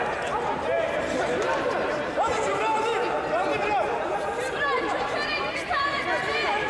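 Several voices calling out and talking over one another at once, spectators shouting encouragement in a large hall.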